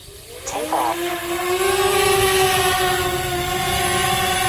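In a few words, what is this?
drone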